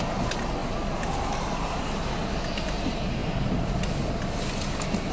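Steady roar of strong tornado-storm wind buffeting the microphone, with a few faint ticks.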